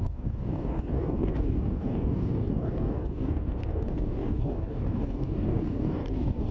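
Wind buffeting a helmet-mounted camera's microphone during a mountain bike descent, mixed with the bike's tyres rolling over a dirt and gravel road; a steady, grainy rush without pauses.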